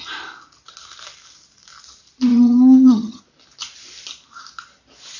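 Close-up chewing of a breaded, fried egg devil, soft crunching and mouth noises on and off. About two and a half seconds in comes a loud hummed "mmm" that holds one pitch and then falls, the eater's sound of enjoyment.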